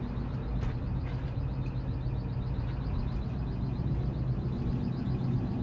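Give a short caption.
A steady low mechanical hum.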